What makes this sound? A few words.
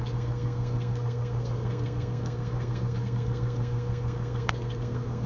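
washing machine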